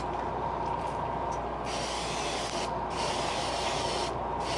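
Iwata HP-CS airbrush spraying thinned paint onto a lure blank in short passes, its hiss stopping and starting several times over a steady background hum.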